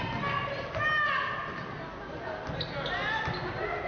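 Basketball bouncing on a hardwood court during half-court play, with voices calling out in a large gym.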